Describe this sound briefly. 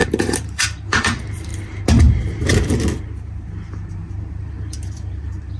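Metal tin of .22 air-rifle pellets being opened and handled, its lid scraping and clicking and the loose pellets rattling.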